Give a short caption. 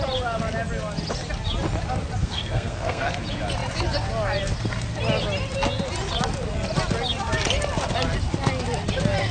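Hoofbeats of a horse cantering and jumping on sand arena footing, over indistinct voices and a low steady hum.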